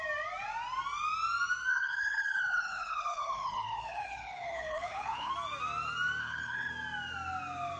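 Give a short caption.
Fire engine sirens wailing, two of them slowly rising and falling out of step with each other, over the low rumble of the trucks' engines.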